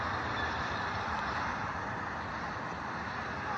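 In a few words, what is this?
rumble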